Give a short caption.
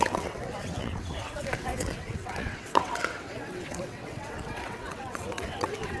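Pickleball play: sharp pops of paddles striking the hollow plastic ball, and the ball bouncing on the hard court, coming at irregular intervals, with voices chattering in the background.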